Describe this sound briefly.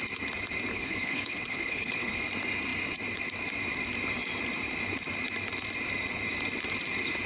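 Log campfire crackling with a dense, steady stream of small pops and snaps, over a steady high-pitched hum.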